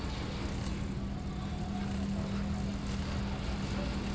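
An engine running steadily: a low rumble with a steady hum that holds one pitch.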